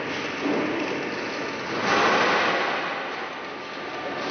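MIG welding arc crackling as a tack weld is laid on a steel H-beam joint, loudest about two seconds in.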